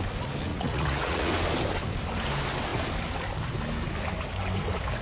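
Churning, splashing river water as a wildebeest herd crosses at a run, with a low steady drone underneath.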